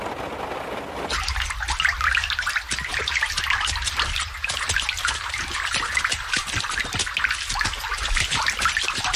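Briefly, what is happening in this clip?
Rain and water noise from flood footage: a steady wet hiss with faint patters.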